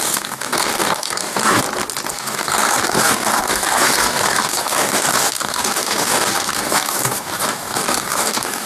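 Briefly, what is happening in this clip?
Plastic mailing bag crinkling and rustling as hands open it and pull it about, a dense, irregular run of crackles.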